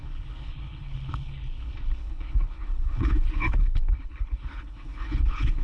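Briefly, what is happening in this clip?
Rushing airflow buffeting the camera microphone in paraglider flight: a gusty low rumble.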